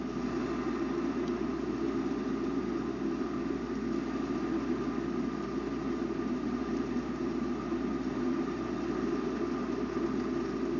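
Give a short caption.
Glass electric kettle heating water before the boil: a steady low rushing hiss as small bubbles form on the heating plate, with a faint steady whine above it.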